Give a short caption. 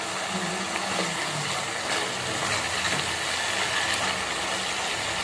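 Chopped tomatoes in oil sizzling and bubbling in a kadhai, with a steady frying hiss and a spatula stirring through the masala.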